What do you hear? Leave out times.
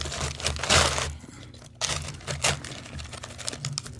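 Frozen powdery ice being crunched and chewed close to the microphone.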